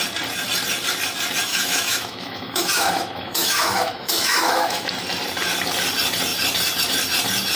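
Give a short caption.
A spatula stirring and scraping around a metal kadai of thickened, simmering milk being reduced for kalakand.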